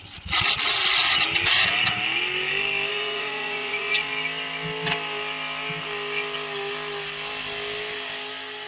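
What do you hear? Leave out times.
Diesel pickup truck engine at full throttle dragging a weighted pull sled.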